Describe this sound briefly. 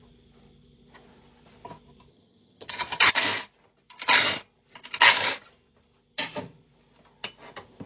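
Short rubbing strokes of a hand-held pad on a solid birch board, coming in two clusters with a few quieter ones between.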